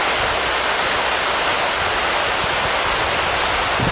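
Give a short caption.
Steady rushing wash of sea water lapping against the rocks of a breakwater.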